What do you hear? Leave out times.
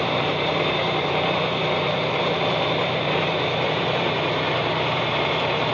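John Deere 4020 tractor engine running steadily under load while pulling a 1408 rotary cutter (brush hog) through grass, with the cutter's drive running behind it, heard from the operator's seat. The sound stays even, with no change in pitch or level.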